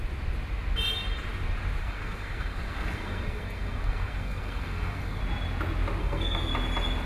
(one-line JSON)
{"title": "扶輪公園, Hualien City - in the Park", "date": "2014-02-24 11:31:00", "description": "in the Park, Traffic Sound, Environmental sounds, Construction Sound\nPlease turn up the volume\nBinaural recordings, Zoom H4n+ Soundman OKM II", "latitude": "23.99", "longitude": "121.60", "timezone": "Asia/Taipei"}